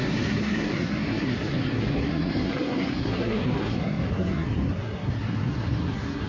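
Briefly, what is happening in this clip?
Gusty wind buffeting the microphone in a continuous low rumble that swells and eases, with the wash of ocean surf underneath.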